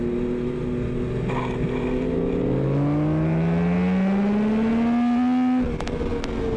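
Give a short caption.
Yamaha MT-09 SP's inline three-cylinder engine at speed, its pitch repeatedly climbing and dropping with throttle and gear changes through a run of curves, over steady wind rush.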